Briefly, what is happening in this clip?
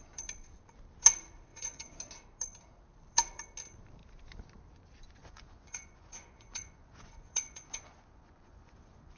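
Aluminum twist ties and metal fence wire clinking and rattling in scattered short bursts as the ties are fitted around a fence pole.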